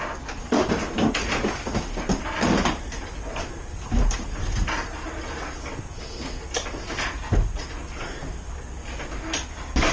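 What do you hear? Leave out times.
Repeated sharp strikes on a small hanging punching bag.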